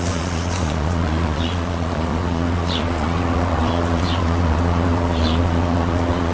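Short, high, falling bird chirps every second or so over a steady low hum like distant traffic.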